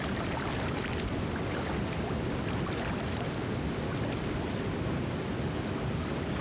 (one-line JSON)
{"title": "Willow River State Park - New Dam - Willow River State Park Dam - Bottom", "date": "2022-03-23 12:33:00", "description": "Recorded at the bottom of the dam near the river. The roar of the dam can be heard to the right and the water lapping against the rocks can be heard directly in front . I hove the recorder a couple times during the recording", "latitude": "45.02", "longitude": "-92.71", "altitude": "222", "timezone": "America/Chicago"}